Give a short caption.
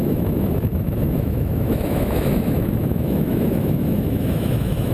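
Wind buffeting a bicycle-mounted camera's microphone while riding: a loud, steady low rumble.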